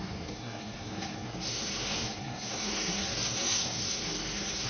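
Romi C420 CNC lathe running with a steady hum from its spinning chuck. Two loud bursts of hissing spray come over it, a short one about a second in and a longer one from about two seconds in until near the end.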